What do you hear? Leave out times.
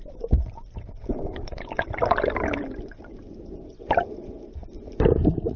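Muffled underwater sound heard through a camera housing: water churning and gurgling around the camera.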